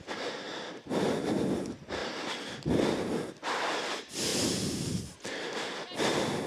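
Heavy breathing with rubbing, close on the microphone, coming in loud irregular puffs about once a second.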